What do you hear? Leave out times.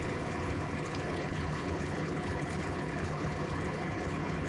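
Induction cooktop running with a steady hum, under fish-stuffed green chillies frying gently in a little oil.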